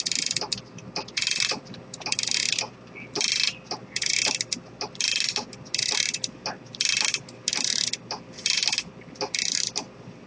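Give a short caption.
Pocket chronometer with an Earnshaw detent escapement being wound at the crown.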